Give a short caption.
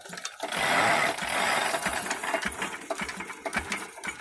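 Single-cylinder stationary diesel engine running and driving a flat belt to a homemade well-digging winch.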